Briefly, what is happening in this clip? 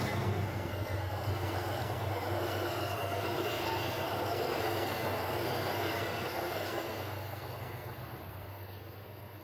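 An Amtrak P32AC-DM diesel passenger locomotive and its train pass close by.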